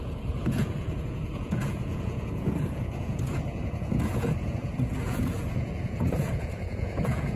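Shovel scraping through wet concrete in a steel wheelbarrow and dumping it into a wooden form, an irregular scrape-and-slap every second or two, over a steady low rumble.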